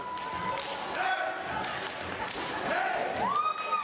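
Steppers stomping their feet and slapping their hands and bodies in a step routine on a wooden stage, a run of sharp thuds and smacks. Audience whoops and shouts ride over the beats.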